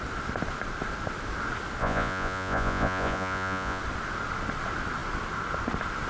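Bicycle rolling along a street: a steady whir, with scattered sharp clicks and rattles as it goes over bumps.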